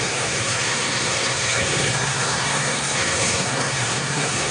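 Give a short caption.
Automatic band-saw toilet-paper log cutting machine running continuously, a steady mechanical drone with a low hum under a hiss.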